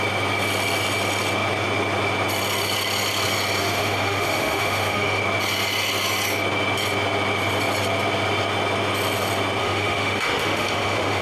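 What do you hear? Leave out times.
Wood lathe running with a steady hum while a turning chisel is held to the spinning wooden spindle in several short passes, each a brief scraping hiss. Two sharp ticks come between the cuts.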